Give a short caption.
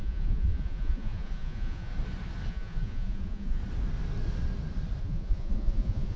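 Jet engines of a Turkish Airlines Airbus A330-300 (Rolls-Royce Trent 700s) running as the airliner rolls along the runway, a steady whine over a deep, fluctuating rumble. Wind buffets the microphone.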